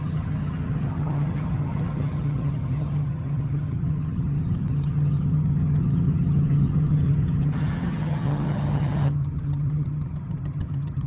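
A motor vehicle's engine running, a steady low hum that grows louder from about three and a half seconds in and drops back about seven and a half seconds in. A short hiss lasting about a second and a half follows, then light, rapid ticking near the end.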